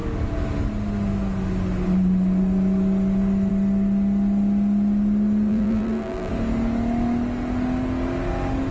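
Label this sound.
car engine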